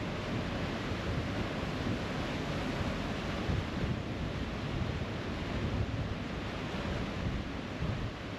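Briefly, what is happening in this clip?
Ferry wake rushing and churning behind the boat, with wind buffeting the microphone and a low engine rumble underneath.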